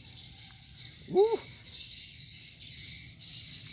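Insects chirring steadily and high-pitched in the pond-side grass. About one and a half seconds in, one short call rises and falls in pitch, the loudest sound.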